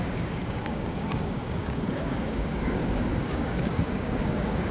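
Seaside ambience: a steady low rush of wind and surf, with the faint voices of people on the beach and a few light clicks in the first couple of seconds.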